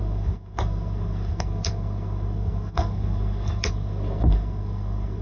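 Kizer ZipSlip titanium-handled slipjoint knife worked open and shut by hand: a handful of sharp clicks as the blade snaps into position, the loudest near the end with a dull knock.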